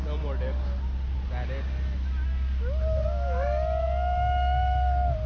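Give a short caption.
Steady low rumble of wind buffeting the microphone high above a motorboat, with the boat's engine underneath.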